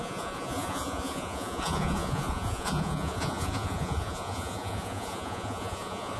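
A steady engine-like hum, interrupted by two sudden thumps about a second apart, the first about one and a half seconds in.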